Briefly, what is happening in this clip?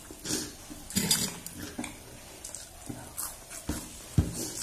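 Fingers mixing rice and curry on a metal plate, with soft, irregular scrapes and clicks against the metal.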